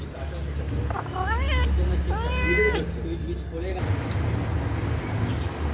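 Domestic cat meowing: a few short rising calls about one and a half seconds in, then one longer meow that rises and falls about two and a half seconds in, over a steady low rumble.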